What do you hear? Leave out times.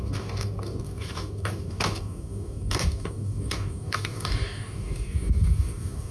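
Hands handling a cash binder, its plastic pockets and a polymer banknote: scattered light clicks and crinkles.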